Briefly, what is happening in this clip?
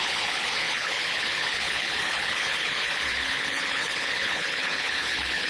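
Homemade band sawmill running steadily as its blade saws lengthwise through a large block of dry, hard timber: an even cutting noise with a steady high whine over it.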